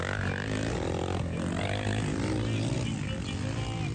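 Motocross dirt bike engines racing around the track, their revs rising and falling as the riders accelerate and back off.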